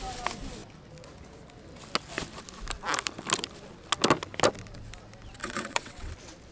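Thin plastic bag and clear plastic takeaway container crinkling and crackling as they are handled and the lid is pulled open, in clusters of short crackles, loudest about four to four and a half seconds in.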